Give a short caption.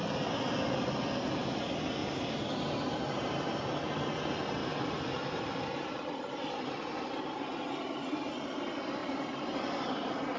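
Blowtorch flame burning with a steady hiss, used to singe loose rabbit fluff off wire-mesh cages and metal nest boxes.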